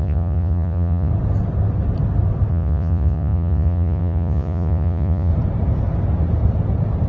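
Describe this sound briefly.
Steady low drone of a car on the move, heard from inside the cabin, with a few faint ticks now and then.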